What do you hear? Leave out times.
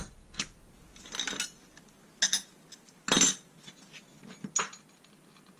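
Flat steel bar pieces handled and laid against each other on a workbench.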